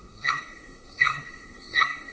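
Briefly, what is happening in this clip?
Golden eagle calling.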